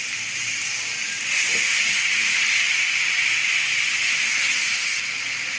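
Tomato, garlic and spice sauce sizzling steadily in a hot pan. The sizzle grows louder about a second in and eases slightly near the end.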